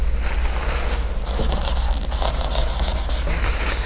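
Marker writing being rubbed off a whiteboard in quick back-and-forth strokes, in two stretches, with the scratch of a dry-erase marker on the board.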